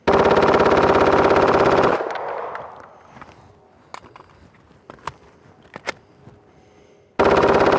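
Gen 3 Glock 17 9mm pistol converted to full auto with an auto sear, firing two long, very rapid bursts of about two seconds each, with echo after the first. The gun is being fired in sustained bursts for a meltdown test, its barrel and polymer frame running hot.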